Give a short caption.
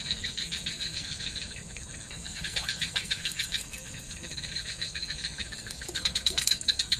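Night insect chorus.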